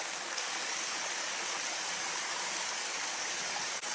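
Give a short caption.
A small waterfall, about ten metres high, pouring as a narrow cascade over sloping rock into a pool: a steady rush and splash of falling water.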